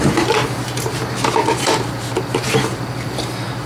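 Hard plastic parts of a toy capsule clicking and tapping as they are handled and fitted together, in scattered small knocks with the sharpest just under two seconds in.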